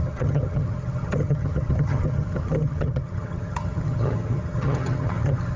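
Typing on a computer keyboard: a quick run of key clicks that stops about three seconds in, with one more click near the end. A steady low hum runs underneath.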